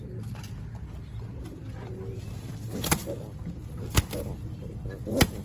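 Pigeons cooing softly over a steady low hum, with three sharp clicks about a second apart in the second half.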